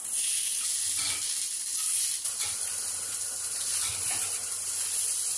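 Appe batter balls sizzling in oil in an appe pan over a gas flame, a steady hiss, with a few light scrapes and taps as the balls are turned over with a spoon to cook the other side.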